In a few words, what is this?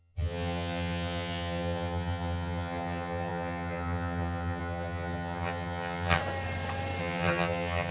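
car engine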